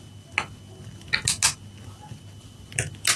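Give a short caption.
Handling a laptop battery pack.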